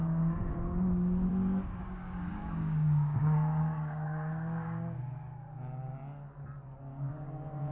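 A race car's engine revving hard through a corner, its pitch climbing and dropping in steps with the throttle. The engine grows fainter after about five seconds as the car pulls away.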